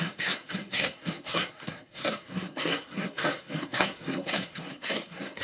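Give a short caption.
Stanley No. 39 dado plane cutting a 3/4-inch dado across the grain of a board.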